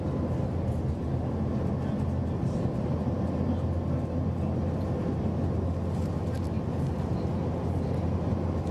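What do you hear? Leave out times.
Scania Enviro400 double-decker bus cruising at a steady speed, heard inside the passenger cabin: a steady low drone from its five-cylinder Scania diesel engine, with tyre and road noise.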